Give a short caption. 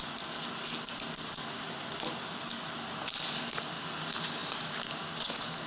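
Trading cards and their packaging being handled and sorted by hand: intermittent soft clicks, rustles and crinkles throughout.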